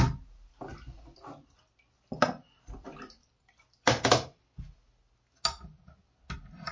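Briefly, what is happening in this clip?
A hand dipping into a plastic tub of water beside an Edge Pro knife-sharpening jig: water sloshing and dripping, mixed with irregular clicks and knocks of the jig and stone.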